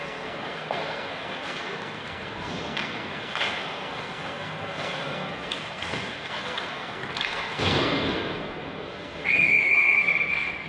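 Ice hockey rink noise with scattered sharp knocks of sticks and puck, then one long blast of a referee's whistle, about a second and a half, near the end, stopping play.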